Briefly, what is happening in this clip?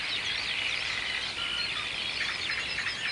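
Dawn chorus over a meadow: many birds singing and chirping at once, overlapping with a chorus of frogs calling in repeated bouts, a steady mass of calls with no single voice standing out.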